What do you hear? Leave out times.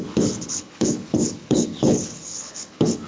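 Pen stylus writing a word by hand on an interactive display's glass screen.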